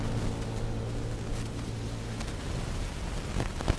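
Steady outdoor hiss of noise, with a low hum that fades out about two and a half seconds in and a few sharp knocks near the end.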